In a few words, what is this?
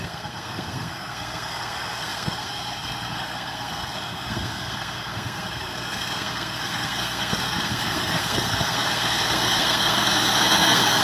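reaper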